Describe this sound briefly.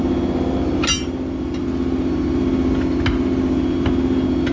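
An engine running steadily at idle.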